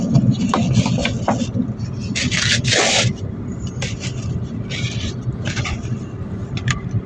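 Clear plastic food container being handled: crinkling and rustling in several short bursts with a few sharp clicks, the loudest about three seconds in.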